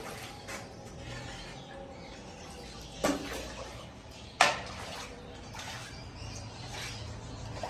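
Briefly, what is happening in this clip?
Metal utensils and dishes clanking.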